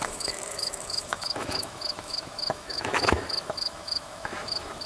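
An insect chirping steadily in high, short, evenly spaced pulses, about four a second, with scattered faint clicks and rustles and one louder knock about three seconds in.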